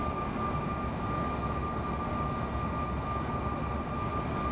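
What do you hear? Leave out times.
Cabin noise inside a Bombardier CRJ-900 airliner on final approach: a steady rush of airflow with a constant high whine from its CF34 turbofan engines.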